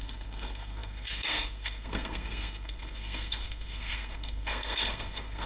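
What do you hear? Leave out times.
A plastic CD jewel case and disc being handled: several sharp plastic clicks and snaps as the disc is worked off and onto the tray's centre hub, with softer plastic rattling and rubbing between them.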